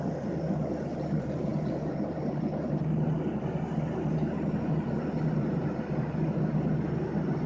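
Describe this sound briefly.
Steady drone of a jet airliner at cruise heard inside the cabin by a window seat next to the engine: an even rush of engine and airflow noise with a low hum beneath, unchanging throughout.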